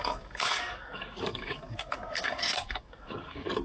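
Shotgun being reloaded: a string of sharp metallic clicks and light rattles from cartridges and the gun's action, the loudest click about half a second in.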